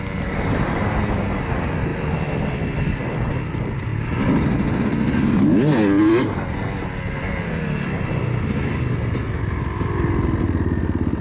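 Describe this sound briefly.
Kawasaki KX250 dirt bike's single-cylinder two-stroke engine under way off-road, heard from on board, its revs rising and falling with the throttle all through.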